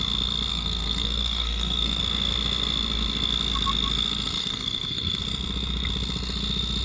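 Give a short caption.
Mini motorcycle (pit bike) engine idling steadily on a starting grid, heard from a camera mounted on the bike.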